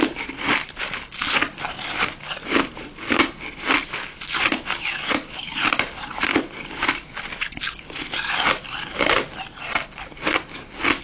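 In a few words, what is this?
ice chewing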